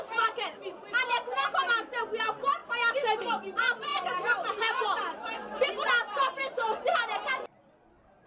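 Several women shouting and talking over one another; the voices cut off abruptly near the end.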